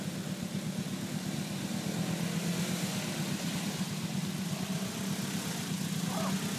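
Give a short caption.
ATV engine running steadily with little change in pitch as the quad creeps through mud and shallow water.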